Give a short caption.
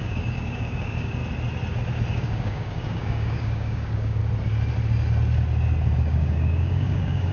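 Low engine rumble of muscle cars rolling past slowly at low revs, a Holden Torana and red Holden Commodores.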